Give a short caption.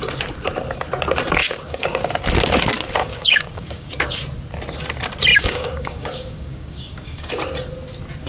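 Pet budgerigars and a cockatiel chirping in a cage: short high calls scattered throughout.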